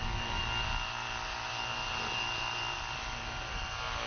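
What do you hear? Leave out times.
Cordless battery-powered pressure washer running steadily: its motor-pump hums with a thin high whine over the hiss of the water jet.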